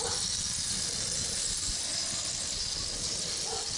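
A steady, faint hiss, high in pitch, with no pops or knocks.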